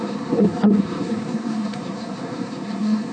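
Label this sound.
knock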